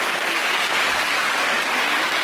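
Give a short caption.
Audience applauding steadily, with no break in the clapping.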